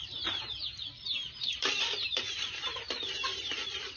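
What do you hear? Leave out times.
Chickens clucking and cheeping with many short high calls, over a steel wok being worked with a metal spatula.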